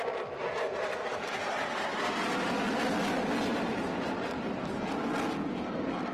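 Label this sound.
jet engine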